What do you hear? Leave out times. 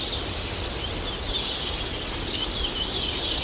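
Birds chirping and trilling in a continuous high-pitched chorus, with a faint low hum underneath.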